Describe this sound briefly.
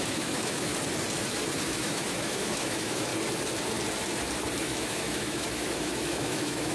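Märklin H0 model BR 23 steam locomotive running along the track with a train of wagons.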